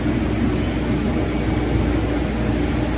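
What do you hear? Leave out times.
Steady machinery and ventilation hum of a ship's engine-room workshop, with a few faint metallic clinks of hand tools being handled.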